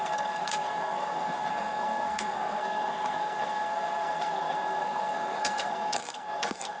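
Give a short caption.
Metalwork on a rusted steel wheel arch: a steady mechanical hum with scattered sharp metallic clicks.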